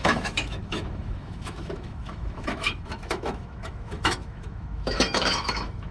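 Irregular light metallic clinks and knocks from a gloved hand handling the car's sheet-metal radiator support and radiator while test-fitting it, with a denser rattle of metal about four and a half seconds in.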